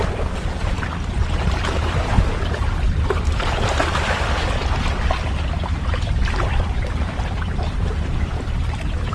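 Wind rumbling on the microphone at the water's edge, steady throughout, with scattered small clicks and crackles over it.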